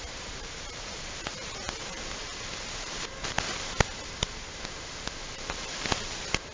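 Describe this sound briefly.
Steady static hiss from an analog FPV video link's audio channel, recorded in EV800D goggles.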